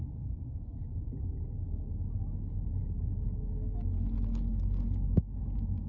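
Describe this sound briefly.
Steady low rumble of a moving road vehicle.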